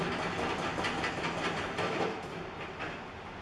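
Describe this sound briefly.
Heavy vehicle noise: engines running under a constant rumble.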